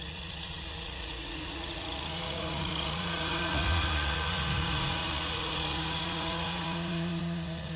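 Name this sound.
lawn mower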